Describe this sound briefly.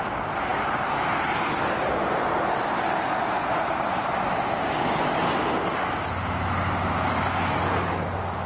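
Steady motorway traffic.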